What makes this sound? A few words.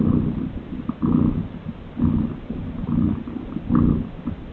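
cat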